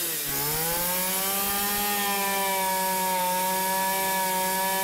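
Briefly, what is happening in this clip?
Hitachi CG23E1 brush cutter's 23cc two-stroke engine being pull-started: two short tugs on the starter cord.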